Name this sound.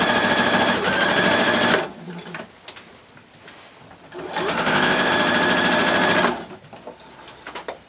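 sewing machine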